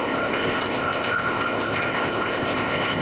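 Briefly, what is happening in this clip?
Fendt tractor pulling a Güttler Greenmaster tine harrow and seeder across grassland: the engine runs steadily under load while the harrow tines rattle over the turf.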